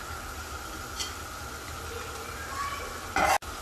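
A pot of water at a rolling boil, a steady low bubbling hiss, while blanched spinach is lifted out with a wire skimmer. Near the end comes a short, loud clatter.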